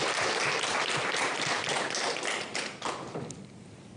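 Audience applauding, a dense patter of many hands clapping that thins out and dies away about three seconds in.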